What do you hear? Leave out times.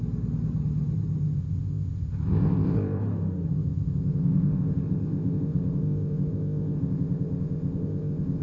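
Nissan Skyline R32's turbocharged RB25 inline-six engine idling through a freshly fitted 4-inch exhaust.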